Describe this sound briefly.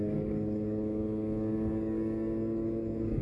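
Mazda RX-7 FC's 13B twin-rotor rotary engine at race pace, heard from inside the stripped cabin: its pitch climbs steadily as it pulls through each gear and drops back at the shifts, a few times over.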